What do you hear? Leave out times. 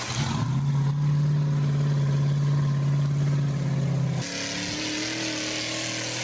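Engines of modified mud-bog vehicles revving hard through a mud pit, the pitch climbing and falling with the throttle.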